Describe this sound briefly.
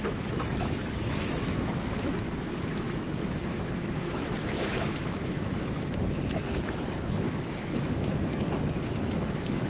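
Wind buffeting the microphone over small waves lapping at a boat, a steady low rushing.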